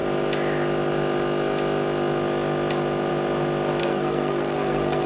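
Espresso machine's pump humming steadily while it pulls a shot into two cups under the portafilter.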